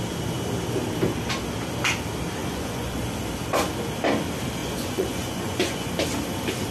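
About ten short, light clicks and taps at irregular intervals over faint room hiss, the two loudest close together about halfway through.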